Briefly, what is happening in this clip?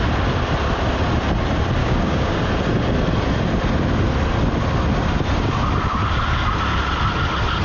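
Racing kart's engine running hard at track speed, heard from on board, with the pitch shifting as it works through corners and straights. Wind buffets the microphone throughout.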